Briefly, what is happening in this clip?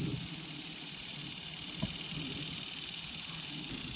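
Dense chorus of insects droning without a break, a steady high-pitched buzz.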